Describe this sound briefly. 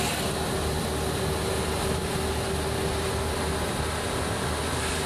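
Golf cart driving along a paved road: a steady drone from its motor with a few low, even tones, over road and wind noise.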